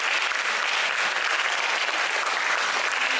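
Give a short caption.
Audience applauding.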